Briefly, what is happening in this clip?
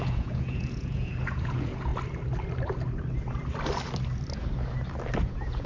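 Steady low hum of a bass boat's electric trolling motor, under scattered clicks and rustles of a fish being reeled in and handled.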